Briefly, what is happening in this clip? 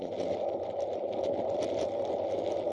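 Steady rolling noise of wheels on an asphalt path, picked up by an action camera inside its case.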